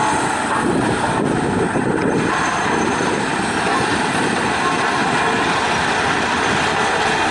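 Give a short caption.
Motor grader's diesel engine running steadily as its blade spreads loose gravel.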